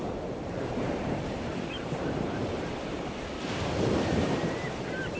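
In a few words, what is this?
ocean waves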